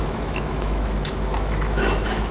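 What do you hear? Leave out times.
Close-up chewing and crunching of crisp raw vegetables.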